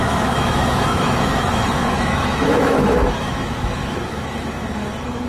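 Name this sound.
heat gun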